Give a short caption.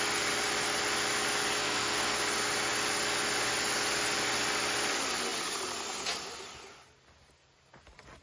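Electric belt grinder running steadily with its motor hum and belt hiss.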